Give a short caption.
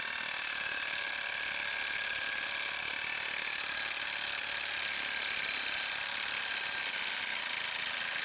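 Chicago Electric 18-volt cordless 1/4 in. hex impact driver hammering without pause as it drives a rusted 3/8 in. lag screw into the edge of a 2x4, its hammer-and-anvil mechanism under heavy load.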